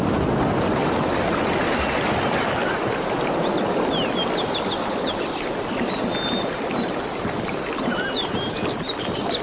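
Outdoor ambience: a steady rushing noise, loudest at the start and settling lower within a couple of seconds, with short high bird chirps from about four seconds in and a cluster of them near the end.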